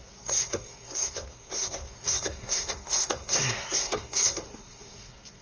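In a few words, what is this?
ratchet wrench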